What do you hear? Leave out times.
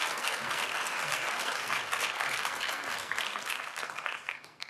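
Audience applauding.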